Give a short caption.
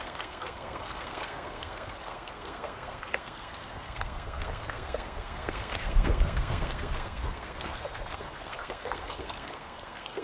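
Small waves lapping at a lakeshore.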